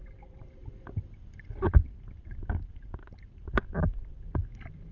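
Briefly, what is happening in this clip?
Water heard through a camera held underwater.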